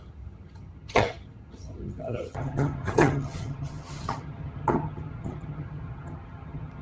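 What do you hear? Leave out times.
Handling noise from a large wooden painting panel being lifted and moved over a table covered in newspaper and plastic: scattered knocks and rubs of wood and paper.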